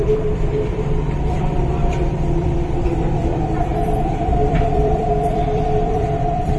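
MTR East Rail Line R-Train running, heard from inside the carriage: a steady rumble of wheels and body with a constant two-note whine from the traction motors.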